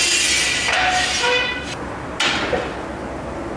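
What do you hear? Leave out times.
Aluminium floor jack being pumped by its long handle to lift a car, with rubbing, creaking strokes and sharp metal clicks.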